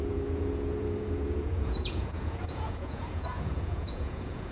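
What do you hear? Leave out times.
Bird calling in runs of rapid, short, high-pitched chirps.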